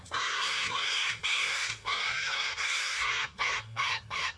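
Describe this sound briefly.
Cockatoos calling over and over.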